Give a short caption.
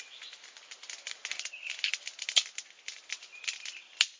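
Dry sticks being handled and snapped beside a small wood fire: irregular sharp cracks and clicks with rustling of dry twigs and leaves between them.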